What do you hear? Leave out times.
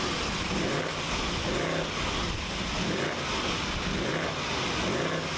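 A Lamborghini's engine climbing and falling in pitch as it pulls away through the gears.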